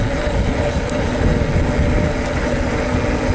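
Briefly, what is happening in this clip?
Wind rushing over the microphone and tyre rumble from a mountain bike rolling at speed, with a faint steady hum underneath.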